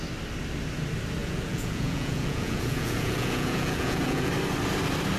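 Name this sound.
vehicle engine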